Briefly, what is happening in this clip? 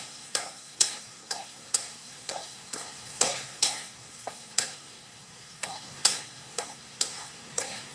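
Metal spatula clanking and scraping against a metal wok as Chinese sausage, fish balls and green beans stir-fry over high heat, with a steady sizzle of frying underneath.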